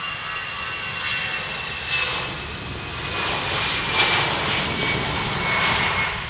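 Airbus A320's twin jet engines at takeoff power as it rolls past down the runway: a rushing roar with a high fan whine that slides slowly down in pitch as it goes by, loudest about four seconds in.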